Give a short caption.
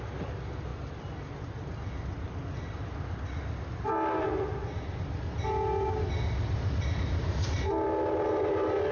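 Amtrak Capitol Limited locomotive horn sounding the grade-crossing signal: long, long, short, long.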